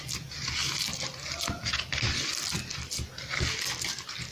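Hands kneading a soft, sticky dough of soaked semolina, grated coconut and crumbled bread in a small bowl: irregular squelches and clicks, the sharpest a little after two seconds in.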